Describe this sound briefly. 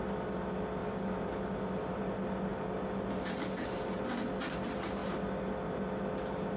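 A steady electrical hum with several constant tones. Over it come a handful of brief, scattered clicks and rustles from hands handling the printer and its blue packing tape.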